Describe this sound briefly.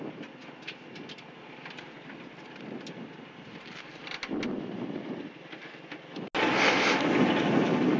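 Subaru Impreza WRX STi rally car's turbocharged flat-four engine, heard inside the cabin.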